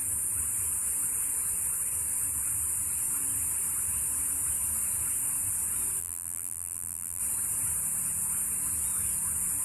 Mompós-Guataca, Mompós, Bolívar, Colombia - Ranas en la vía a Guataca
Al atardecer, en este sector inundaba del río Magdalena se escuchan los insectos, aves y ranas que habitan la zona.
May 2022